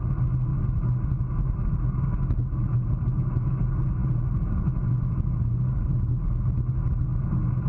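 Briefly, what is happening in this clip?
Steady wind rush and road rumble on a bike-mounted GoPro, from a road bike riding at about 24 mph.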